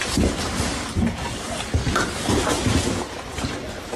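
Two puppies scuffling and play-fighting on a concrete floor: faint, scattered scrapes and soft knocks.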